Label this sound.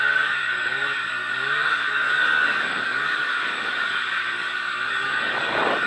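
snowmobile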